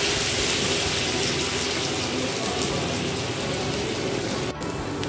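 Sliced onions and curry leaves sizzling steadily in hot oil in a kadai, just after going into the pan. The sizzle briefly drops out near the end.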